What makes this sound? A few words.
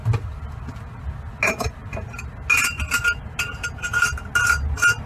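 clinking objects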